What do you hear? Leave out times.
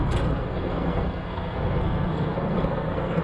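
Semi truck's diesel engine idling steadily, with scattered sharp clicks and knocks over it.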